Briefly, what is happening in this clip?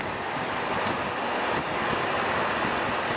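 Steady rush of wind buffeting the microphone, mixed with road noise from a moving vehicle, growing gradually louder over the stretch.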